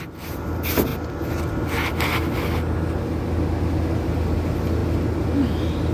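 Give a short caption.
Top panel being taken off an outdoor AC condensing unit: irregular clicks, rattles and sheet-metal clatter from screws being backed out and the panel handled, over a steady low hum.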